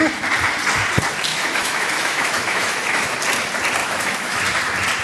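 Audience applauding: a dense, steady patter of many hands clapping that tapers off slightly near the end.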